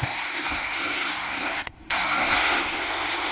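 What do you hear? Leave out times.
A 12-valve Cummins compound-turbo diesel in a 1994 Dodge Ram 2500 running hard through a burnout: a steady engine drone under a strong turbo hiss.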